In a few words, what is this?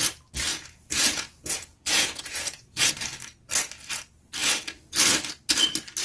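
building blocks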